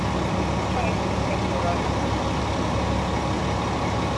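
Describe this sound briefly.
Fire apparatus diesel engine idling steadily, a constant low rumble.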